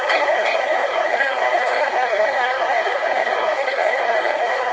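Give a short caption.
Diesel truck engine sound idling steadily, as reproduced for a 1/14 scale RC tractor unit.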